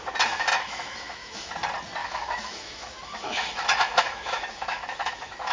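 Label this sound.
barbell plates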